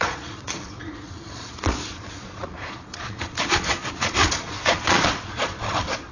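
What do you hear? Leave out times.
A knife blade slicing and scraping through packing tape and cardboard on a tightly wrapped parcel, with tape tearing and cardboard crinkling as the flaps are pulled apart, in irregular strokes.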